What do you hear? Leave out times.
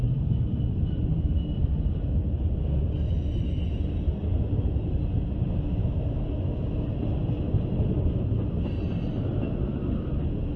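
Freight cars rolling past on jointed rail: a steady low rumble of steel wheels on track.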